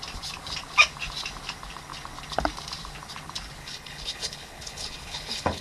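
Ryukyu dog puppies squeaking and yelping: short high cries near the start, the loudest about half a second in, and two falling whimpers later, over a light patter of claws tapping on a wooden floor.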